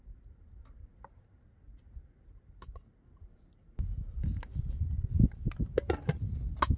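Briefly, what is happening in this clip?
Irregular clicks, clinks and scrapes of objects being handled.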